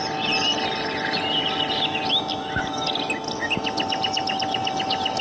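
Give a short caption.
Small birds chirping and trilling in quick runs of short notes, over a steady faint hum.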